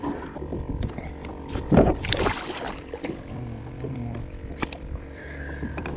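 A large redfish splashing and thrashing at the surface beside a kayak as it is landed, with the biggest splash about two seconds in and another shorter rush of water near the end.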